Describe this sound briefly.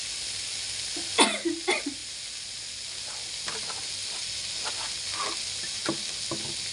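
Thin pork slices sizzling on an electric grill plate.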